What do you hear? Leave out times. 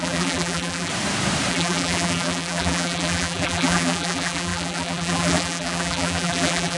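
Beehive Geyser erupting: the steady jet of water and steam from its cone gives a continuous rushing hiss.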